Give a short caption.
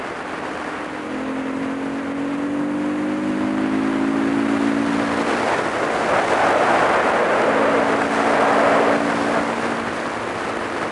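Supermoto motorcycle engine running at road speed, with heavy wind rush on the microphone.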